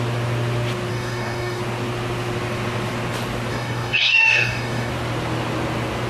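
A cat meows once, a single short, loud meow about three and a half seconds in, over a steady low hum.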